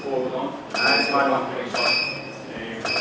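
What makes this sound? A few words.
camera shutter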